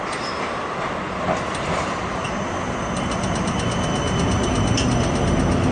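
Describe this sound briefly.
D1-class Siemens Combino low-floor tram running along the track toward a stop.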